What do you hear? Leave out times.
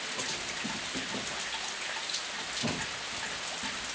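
Steady rain falling and pattering on surfaces, an even hiss full of fine drop ticks.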